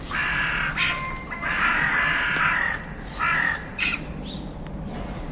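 Crows in a flock cawing, several harsh calls overlapping in a burst from about half a second to two and a half seconds in, then a few shorter caws around three and a half seconds in.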